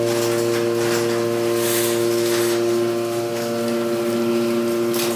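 Sears Craftsman 139.53415SR chain-drive garage door opener running the door down: a loud, steady motor hum with light clicks that cuts off suddenly near the end as the door closes. It echoes off the shed's bare stud walls.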